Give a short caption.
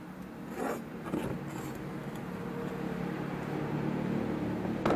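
A long metal knife blade is handled, scraping and clinking.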